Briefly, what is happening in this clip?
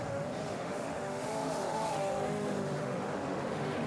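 A pack of super saloon dirt-track race cars with V8 engines racing past, several engines revving up and down at once.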